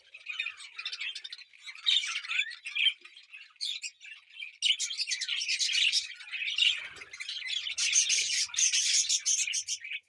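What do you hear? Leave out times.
A flock of budgerigars chattering.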